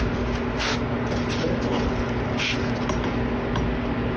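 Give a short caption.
Hands rubbing and pressing fabric down onto a styrofoam disc: a series of short, soft rustles.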